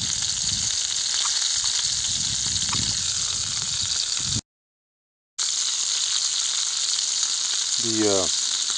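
Wild hog bacon sizzling steadily as it fries in a skillet. The sizzle cuts out completely for about a second midway, and a short rising voice sound comes near the end.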